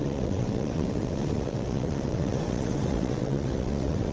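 Sea surf breaking and washing over shore rocks, a steady loud rushing, with wind rumbling on the microphone.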